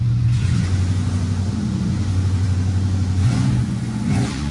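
1989 Dodge half-ton pickup's engine running with a steady low note, which shifts and rises about three and a half seconds in as it revs. The engine is still running rich.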